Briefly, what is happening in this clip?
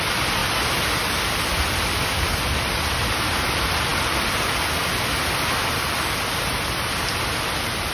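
Heavy rain pouring steadily onto grass, trees and a waterlogged road, as an even hiss.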